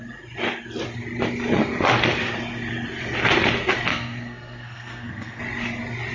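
Handling noise from a paper instruction manual: a few short taps and rustles, the sharpest near two and three and a half seconds in, over a steady low hum.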